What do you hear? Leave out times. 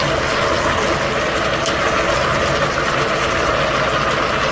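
Potatoes and carrots frying in oil in a pot, with a steady sizzle. A few sharp clicks come now and then, from a utensil knocking the pot.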